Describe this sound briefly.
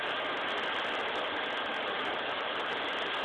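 Fire apparatus engines running steadily at the fireground, a continuous loud rumble with a faint, steady high tone over it.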